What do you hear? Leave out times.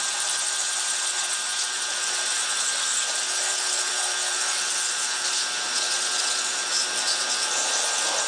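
A handheld power tool running steadily.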